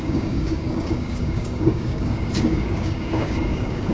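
Passenger train running, heard inside the carriage: a steady low rumble of the wheels on the track, with a few light clicks, the sharpest a little past halfway.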